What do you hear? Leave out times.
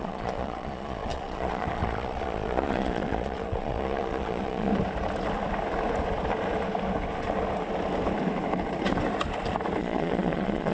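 Specialized Turbo Levo electric mountain bike rolling over a dirt and gravel trail: a steady rumble of tyres on loose ground, with wind on the microphone and scattered clicks and rattles as the bike goes over bumps.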